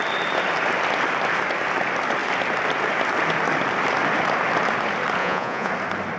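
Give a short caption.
Audience applauding.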